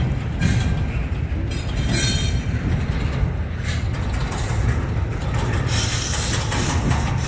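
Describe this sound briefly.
Freight flatcars rolling past close by: a steady low rumble of steel wheels on rail, with irregular clacks throughout.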